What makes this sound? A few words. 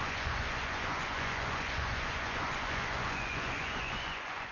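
applause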